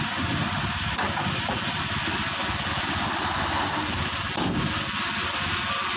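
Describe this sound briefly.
Komatsu crawler bulldozer's diesel engine running steadily as it pushes soil, under a constant hiss.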